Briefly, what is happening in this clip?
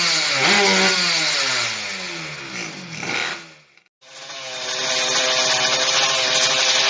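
Two-stroke underbone motorcycle engine, a Yamaha F1ZR, being revved in repeated blips.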